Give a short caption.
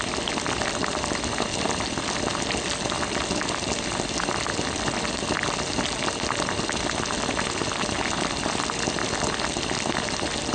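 A stream of water pouring into a shallow tarpaulin pool: a steady splashing rush with small scattered drips.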